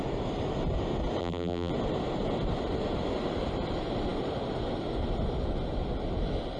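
Ocean surf breaking and washing over a rock ledge, a steady rush of water, with wind buffeting the microphone in a few low thumps.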